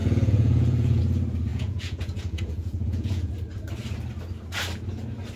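An engine running with a low, rapid pulsing, fading away after about a second and a half. A few short clicks come near the middle.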